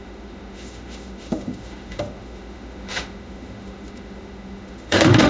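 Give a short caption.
A raw Cornish hen being handled and trimmed with a knife in a stainless steel sink: a few soft wet taps and knocks.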